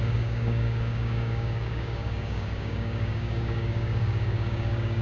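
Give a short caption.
Diesel locomotive engines of an approaching freight train, heard from a distance as a steady low hum that swells and eases slowly.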